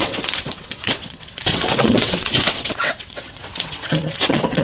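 Clicks, knocks and rustling of minibike parts being handled while the steering bolt is fitted, busiest about two seconds in.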